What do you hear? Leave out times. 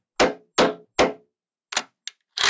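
Small magnetic balls clicking and snapping together in sharp clicks, some in quick clusters, between stretches of balls rattling and rubbing against one another as rows are pressed and pushed into place with a plastic card.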